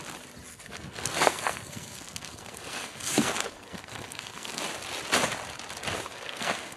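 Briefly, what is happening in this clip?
Plastic bag of raised bed mix being handled and emptied: plastic crinkling and rustling as soil spills out.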